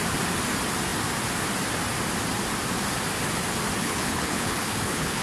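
Swift mountain river rushing over rocks in whitewater rapids: a steady, even rush of water with no single splash standing out.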